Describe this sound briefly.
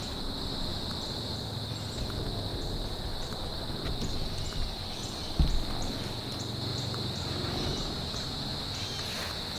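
Dusk woodland insect chorus.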